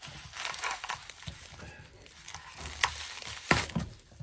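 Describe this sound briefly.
Clear plastic wrap crinkling and tearing as it is cut open with a knife and pulled off by hand, with scattered crackles and a few sharp clicks.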